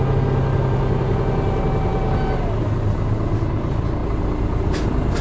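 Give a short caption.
Cummins ISMe diesel and Voith DIWA automatic gearbox of a Transbus Enviro500 bus, heard from inside the cabin.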